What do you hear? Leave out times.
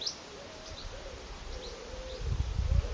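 Barn swallows calling as they hunt overhead.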